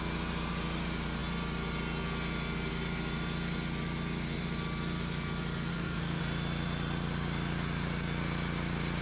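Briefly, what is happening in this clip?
Wood-Mizer LT15 portable sawmill running steadily, its engine driving the band blade through a pine log.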